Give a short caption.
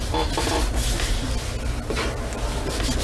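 Hands rubbing and brushing over paper and cardstock, pressing a decorative paper panel flat onto a black cardstock page, in a series of short irregular strokes.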